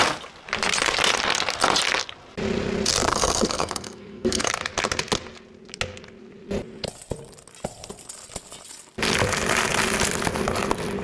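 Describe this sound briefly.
Car tyre rolling over and crushing objects.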